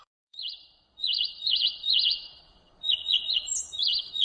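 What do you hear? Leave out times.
Small birds chirping in quick, repeated high warbling notes.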